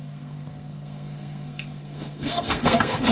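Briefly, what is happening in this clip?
Hand saw cutting through a cast aluminium sprue held in a vise: fast back-and-forth strokes in four long runs, with short pauses between them.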